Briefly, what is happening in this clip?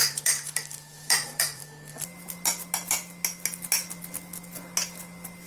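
Metal spoon clinking and scraping against a ceramic bowl as cooked rice is scooped out, in many short sharp clicks over a low steady hum.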